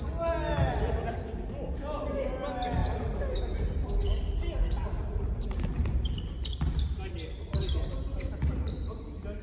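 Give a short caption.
A basketball game in a large gym: the ball bouncing on the hardwood court and players calling out to each other, the voices carrying in the big hall.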